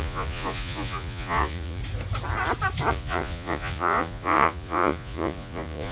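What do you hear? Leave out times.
Very young Havanese puppies squeaking.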